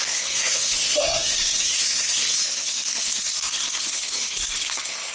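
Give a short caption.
Battery-powered Thomas toy train running on blue plastic track, a steady whirring rattle of its small motor and wheels on the track.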